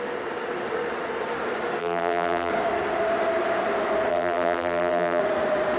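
MTR Tung Chung Line A-Train electric multiple unit pulling into a station platform. It grows louder as it arrives and runs past, with a steady whine that sinks slightly in pitch as the train slows.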